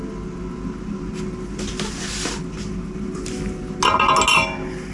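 Porcelain teacup and saucer clinking together: a short rattle of ringing clinks about four seconds in.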